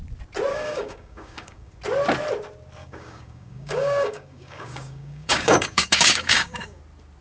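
Electric winch on an off-road Hummer bumped in three short runs, each a brief motor whine that rises and falls in pitch. About five seconds in comes a quick series of loud metal clanks.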